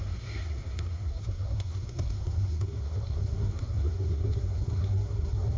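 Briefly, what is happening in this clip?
Wood fire burning inside a tanoor oven.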